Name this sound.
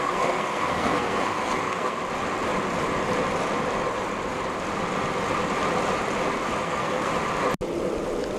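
bicycle ride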